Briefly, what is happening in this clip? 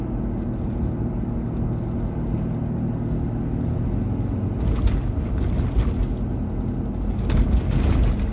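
Car cabin noise while driving.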